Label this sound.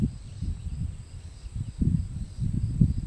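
insects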